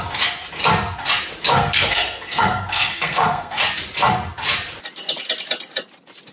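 Hydraulic engine hoist being pumped by its hand lever, a steady rhythm of about two strokes a second as it raises the engine out of the car. The pumping stops abruptly about four and a half seconds in, followed by faint ticking.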